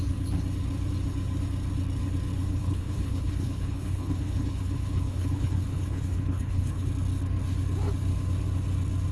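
Steady low mechanical hum, even and unchanging throughout.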